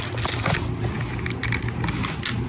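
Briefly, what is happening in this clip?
Hands handling small plastic toy pieces and wrapping: irregular crinkling and sharp little clicks.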